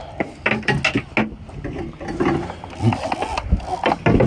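Fishing reel ratchet clicking in short, irregular bursts while a large skate is played on a heavy boat rod.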